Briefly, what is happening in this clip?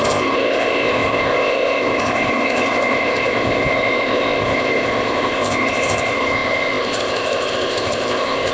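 Moulinex electric hand mixer running steadily, its beaters whipping butter in a glass bowl into a condensed-milk buttercream.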